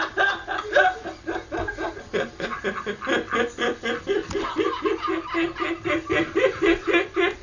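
People laughing hard on a Skype video call, played through a TV's speaker: rapid, rhythmic bursts of laughter, about four or five a second, without a break.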